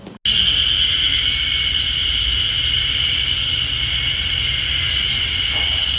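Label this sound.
insects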